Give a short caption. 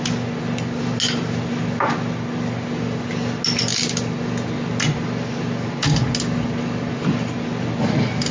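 Scattered metal clinks and clicks of hand tools being handled, over a steady low hum.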